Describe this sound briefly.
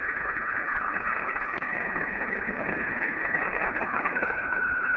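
Shortwave digital-mode data transmission received in AM on 9400 kHz, heard as a dense hiss of overlapping high whistling tones over static.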